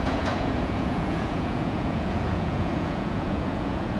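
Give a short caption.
R68 subway train leaving the station and running away down the track: a steady rail rumble.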